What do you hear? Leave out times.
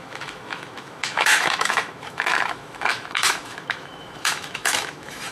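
Clear plastic blister pack being pried and peeled open by hand: irregular crackling and crinkling of the stiff plastic with sharp snaps.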